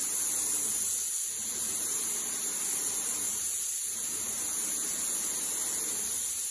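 Wagner Control Pro 250M airless paint sprayer spraying: a steady hiss over a low hum, dipping briefly about every two and a half seconds.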